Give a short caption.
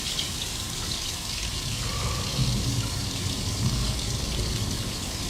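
Kitchen tap running steadily into the sink.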